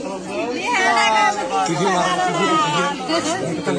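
Crowd chatter: many people talking over one another at once.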